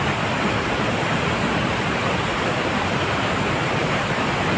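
Steady rushing of a shallow river flowing over rocks, an even, unbroken hiss.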